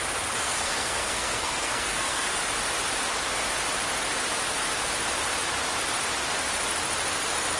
Près de la cabane Le Dahu, le bruit du torrent domine, quelques stridulations de sauterelles et criquets émergent ainsi que le tintement aléatoire de cloches de vaches.
France métropolitaine, France, 16 August 2022, ~19:00